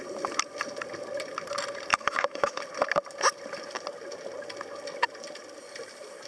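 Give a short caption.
Underwater scuba ambience of a diver breathing through a regulator.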